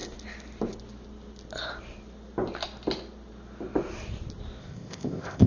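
Scattered clicks, knocks and rustles of someone moving about and handling things, with a sharper click near the end as a wall light switch is flipped on.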